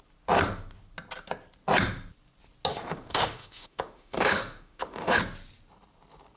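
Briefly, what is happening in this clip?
Steel scriber and marking gauge scratching a centre line into a sandblasted metal plate.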